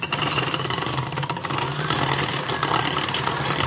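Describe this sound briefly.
Electric hand mixer running, its beaters whisking egg and sugar in a ceramic plate: a steady motor whir with the beaters knocking against the plate.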